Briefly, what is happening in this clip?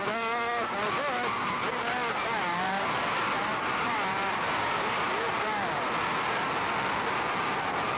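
Crowd at an indoor basketball game: a loud, steady din of many voices shouting and cheering.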